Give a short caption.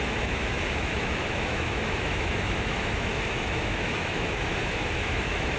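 Water from a large fountain pouring heavily out of square concrete spouts and splashing into the pool below: a steady, unbroken rush.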